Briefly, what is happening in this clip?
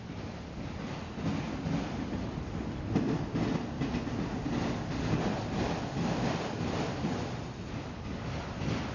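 Autorack freight cars of a CSX train rolling past as the train is shoved backwards, a steady rumble with the wheels clacking repeatedly over the rail joints.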